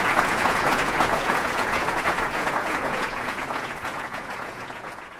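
Audience applauding, a dense patter of claps that fades out steadily.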